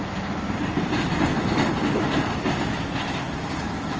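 CN diesel locomotives running light past at low speed: a steady low engine drone, with the wheels clicking again and again over the rail joints, busiest in the middle.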